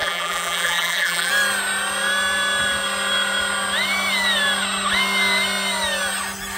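The hydraulic pump of a radio-controlled scale excavator whines over a steady low hum. Its pitch rises and falls again and again as the boom and bucket are worked.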